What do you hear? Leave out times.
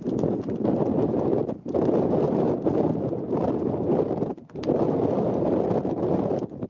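Gusty wind rumbling on the microphone, coming and going with brief lulls a few times.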